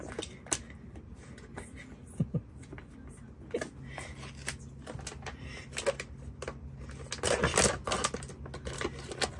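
Clear plastic vacuum-seal bag crinkling and tearing as it is handled and opened, in scattered crackles with a denser burst about seven and a half seconds in.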